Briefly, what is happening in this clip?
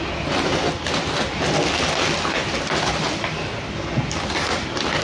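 Plastic bags crinkling and rustling as groceries are taken out of a canvas tote, with irregular light clicks and knocks as items and a woven plastic basket are set down on the counter.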